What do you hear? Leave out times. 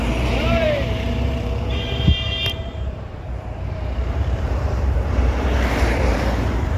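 Road traffic: a steady motor-vehicle engine rumble.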